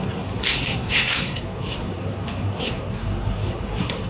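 Shell being peeled off a large marinated prawn with gloved fingers: a few short wet crackling, squishing sounds in the first second and a half, then fainter clicks.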